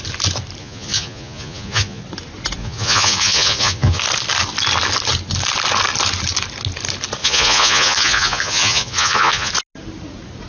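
Hands squeezing and kneading slime packed with clear plastic beads: irregular crunchy crackling and clicking, densest through the middle, cutting off suddenly about nine and a half seconds in.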